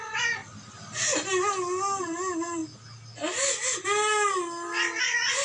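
A man's put-on crying: drawn-out, wavering, high-pitched wails, several in a row, with a brief sharp knock about a second in.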